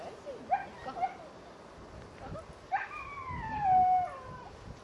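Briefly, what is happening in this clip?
A young dog whining and yipping in short, high, falling cries.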